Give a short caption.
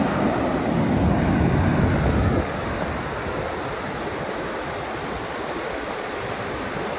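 Ocean surf washing in as a steady hiss that swells and fades. Near the two-thirds mark, wind buffets the microphone with a low rumble that stops abruptly.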